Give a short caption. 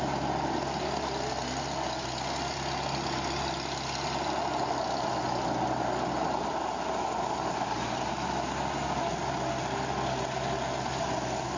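1983 Bobcat skid-steer loader's engine running steadily while the machine drives, turns and raises its bucket. The engine note shifts slightly a couple of times.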